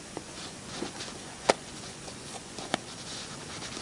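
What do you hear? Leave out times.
Fingers weaving loops over and under on a potholder loom: faint rustling of the loops with scattered small clicks and taps.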